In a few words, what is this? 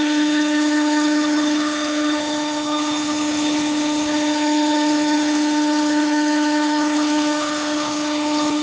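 CNC router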